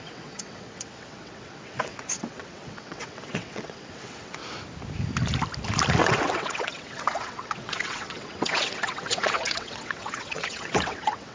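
A hooked crappie splashing at the water's surface as it is reeled in to the boat, with splashy bursts from about four and a half seconds in until near the end. A few sharp clicks come before the splashing.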